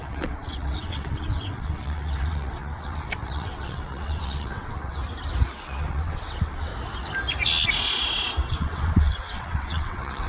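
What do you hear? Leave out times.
Small birds chirping repeatedly over a steady low rumble.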